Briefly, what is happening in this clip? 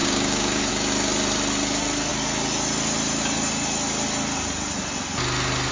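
Wood-Mizer LX55 portable band sawmill running, its engine giving a steady hum.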